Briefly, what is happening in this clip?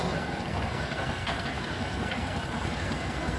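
Old Mercedes-Benz 1417 truck's diesel engine running steadily as the truck drives slowly along, with a few brief louder sounds along the way.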